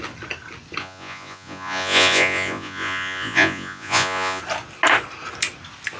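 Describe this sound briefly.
Spoons clinking and scraping against ceramic bowls of curry rice during a meal, with several sharp knocks.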